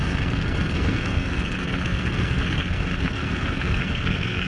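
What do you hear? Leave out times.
Microlight aircraft engine running steadily at cruise, mixed with strong wind rushing over the microphone.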